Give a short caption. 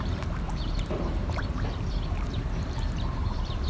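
A crowded school of fish churning and slapping at the water surface, with many scattered sharp splashes and slurps over a steady low rumble.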